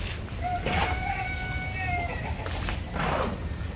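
A rooster crowing once, ending in a long held note, over the steady hiss of heavy rain, with a few short noisy bursts.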